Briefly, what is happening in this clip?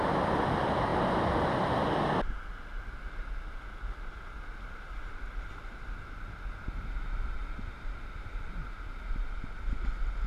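Hooked pike thrashing and splashing at the water's surface close to the bank, with wind rumbling on the microphone.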